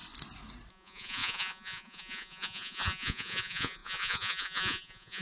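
Plastic mailing bag crinkling and being torn open by hand, in a series of irregular rustles and rips, with the sharpest rip about four and a half seconds in.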